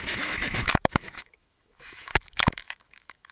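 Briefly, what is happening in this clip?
Handling noise from a GoPro in its housing as it is jostled in an ice-fishing hole.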